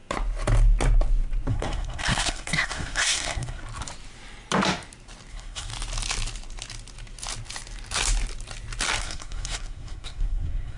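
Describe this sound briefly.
Small trading-card boxes and a foil card pack being handled and torn open: scattered clicks and knocks.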